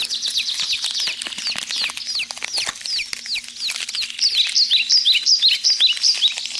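Many small birds chirping: a dense run of quick, high, falling chirps, busiest and loudest from about four and a half to six seconds in.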